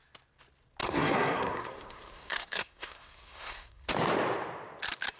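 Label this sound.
shotgun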